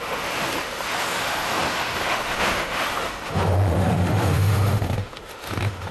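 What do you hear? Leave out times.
Nylon shell of a down jacket rustling and swishing as it is pulled on and settled, with a zipper being worked.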